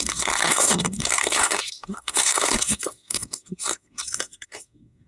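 A baseball card pack's wrapper being torn open and crumpled, a crinkly tearing for about the first three seconds, then lighter rustles and ticks as the cards are handled.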